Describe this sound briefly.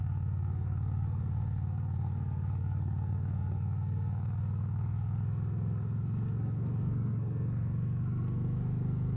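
Yamaha Virago 250's small air-cooled V-twin engine running steadily while the motorcycle is ridden.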